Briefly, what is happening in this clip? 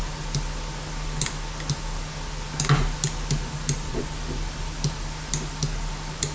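Irregular light clicks and taps of a stylus on a tablet screen as numbers are handwritten, with a few louder knocks now and then. A steady low electrical hum with a faint high tone runs underneath.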